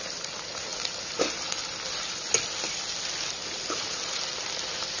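Chopped tomatoes, onions, green chillies and fresh mint and coriander leaves sizzling in hot oil in a kadai as they are sautéed, with a slotted steel spoon stirring them and clicking against the pan a few times.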